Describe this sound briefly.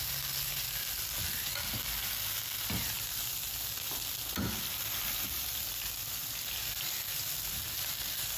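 Smashed beef patties sizzling in smoking-hot oil on a flat griddle pan, a steady high hiss. A few sharp knocks come through it as the metal spatula and the pressing pan strike the griddle.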